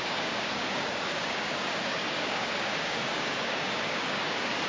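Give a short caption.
Waterfall rushing steadily, an even hiss of falling water with no let-up.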